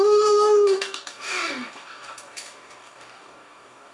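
A man's wordless voice: one held note of about a second, then a shorter note that slides down in pitch, with a few sharp clicks among them.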